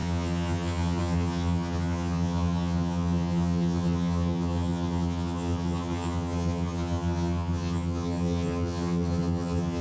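Drag-race Chevy S-10 pickup's engine idling with a steady low rumble as the truck creeps along.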